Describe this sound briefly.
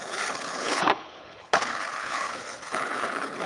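Skateboard wheels rolling on asphalt.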